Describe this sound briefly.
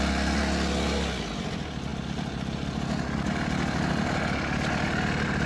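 Maruyama 30cc two-stroke brush cutter engine running just after a pull start.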